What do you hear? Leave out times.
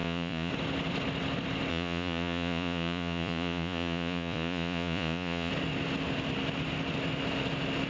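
Weight-shift microlight trike's engine and propeller running steadily at low power during warm-up, heard loud and close from the trike's own airframe.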